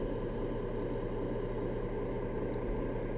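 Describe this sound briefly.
Steady drone of a boat motor heard underwater, with several held tones and a low hum that stay constant throughout.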